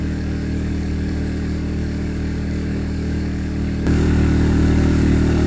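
An engine running steadily at constant speed, a low, even hum that gets louder about four seconds in.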